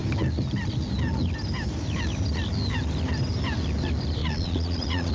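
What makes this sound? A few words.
birds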